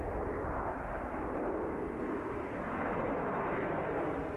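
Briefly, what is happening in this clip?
Boeing 737-500 jet airliner passing overhead.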